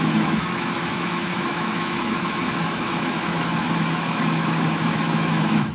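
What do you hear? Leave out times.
Electric countertop blender running steadily at high speed, blending a thick mango purée with condensed milk.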